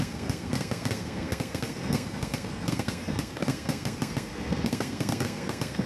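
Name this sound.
fireworks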